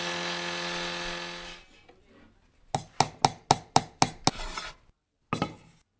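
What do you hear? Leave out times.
Small table saw running steadily as a wooden slat is cut.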